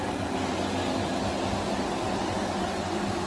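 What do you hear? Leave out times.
A steady low machine hum with an even rushing noise over it, unchanging throughout.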